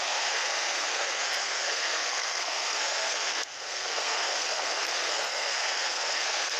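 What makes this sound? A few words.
stream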